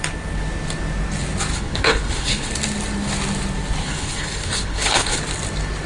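Plastic cling film crinkling and rustling faintly as it is pulled from its roll and wrapped around a ball of dough, with a few sharp crackles.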